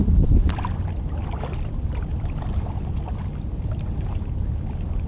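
Wind buffeting the microphone in a steady low rumble. Near the start come a few knocks and a sharp click as the camera is handled and set down.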